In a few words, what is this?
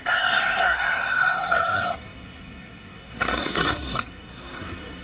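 rooster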